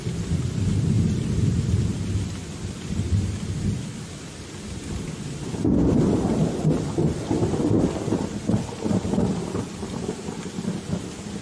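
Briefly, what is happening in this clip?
Steady rain with rolling thunder.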